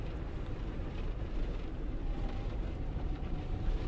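Steady engine and road rumble inside a small van's cabin while it drives along.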